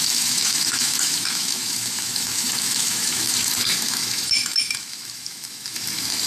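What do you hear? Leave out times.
Ginger-garlic paste frying in hot oil, sizzling and crackling steadily as a thick nut-and-coconut paste is spooned into the pan.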